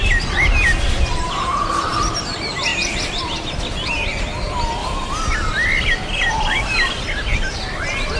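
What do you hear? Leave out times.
A mixed chorus of many birds singing and calling at once: overlapping chirps, whistles and quick sweeping notes, with a low rumble underneath.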